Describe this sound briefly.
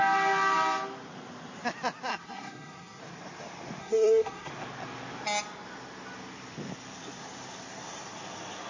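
Heavy diesel trucks rolling past in a convoy, their engines running steadily.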